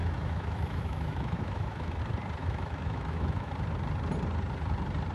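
Diesel engine of a hydra crane running steadily at a low idle.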